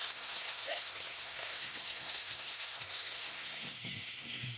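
Tomato slices and meat sizzling on a hot stone slab over a fire, a steady hiss that stops about three and a half seconds in.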